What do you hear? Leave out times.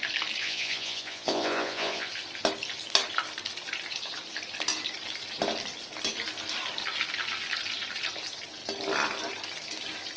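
Batter-coated chicken pieces deep-frying in hot oil in a steel kadhai, a steady sizzle, with a handful of short knocks as a metal slotted spoon stirs the pieces and scrapes against the pan.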